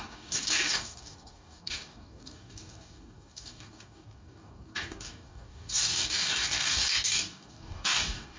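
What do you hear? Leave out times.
Smashed DJI FPV drone being pulled and snapped apart by hand: an irregular run of sharp plastic cracks and clicks.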